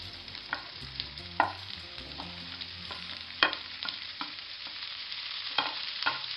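Shredded cabbage, capsicum and carrot sizzling in hot oil in a non-stick pan on high flame while being stirred with a wooden spatula. Several sharp knocks and scrapes against the pan cut through the steady sizzle, the loudest about three and a half seconds in.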